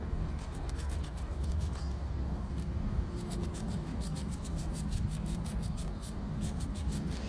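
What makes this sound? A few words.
squirrel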